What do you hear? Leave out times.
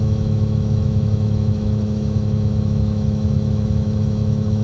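Triumph Street Triple 765R's three-cylinder engine through an SC Project SC1-R titanium exhaust, heard onboard without wind noise.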